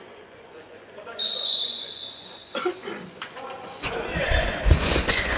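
A short steady whistle blast about one and a half seconds in, typical of a referee's whistle restarting a futsal match. From about three and a half seconds in, faint knocks of the ball being kicked on a hardwood sports-hall floor and players' footsteps, with the hall's echo.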